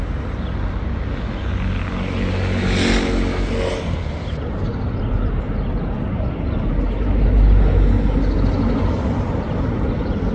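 City street traffic: motor vehicles passing over a steady low rumble, one with a clear engine note and tyre hiss that swells and fades about three to four seconds in, and a louder low rumble near the end.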